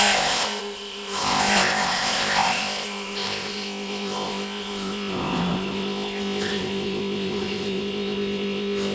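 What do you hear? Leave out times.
Small forage chopper running with a steady motor hum while green corn stalks are fed into it.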